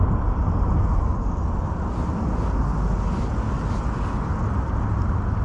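Steady road traffic noise with a strong low rumble.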